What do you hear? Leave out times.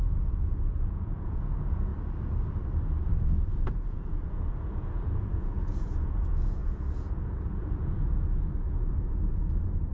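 Cabin of a 2023 Volkswagen ID. Buzz Cargo electric van driving slowly on a city road.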